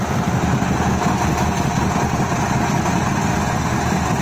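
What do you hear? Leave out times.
A drum group beating many steel-shelled barrel drums and large bass drums together in a dense, unbroken rhythm.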